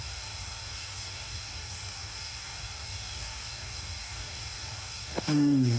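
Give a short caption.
Gas furnace burners burning with a steady hiss, with no blower fan running; the owner suspects the blower has quit.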